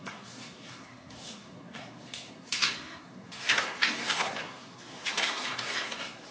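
Rummaging through files in an open filing cabinet drawer: papers and folders rustling and shifting in a string of short bursts, busiest in the middle.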